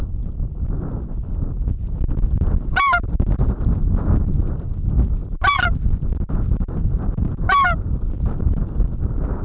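Hand-held snow goose call blown in four short, high yelps, a few seconds apart, over steady wind rumble on the microphone.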